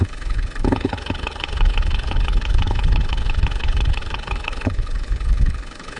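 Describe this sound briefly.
Land Rover Tdi diesel engine running, picked up through a mechanic's stethoscope rod on the rocker cover, with a loud, rhythmic tapping from the valve gear at the first cylinder's number one and two valves, where loose tappets are suspected. The tapping changes several times as the rod is moved from one valve to the other, over a rumble of wind on the microphone.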